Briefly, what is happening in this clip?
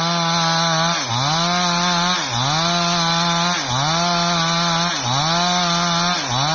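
Two-stroke chainsaw at high revs, rip-cutting lengthwise through a squared timber beam.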